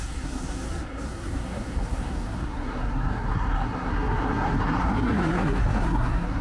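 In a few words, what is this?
vehicle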